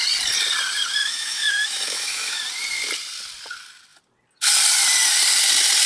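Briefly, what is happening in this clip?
Seyvum 12-volt cordless mini chainsaw cutting through a birch log: a high electric whine whose pitch wavers and dips as the chain bites the wood.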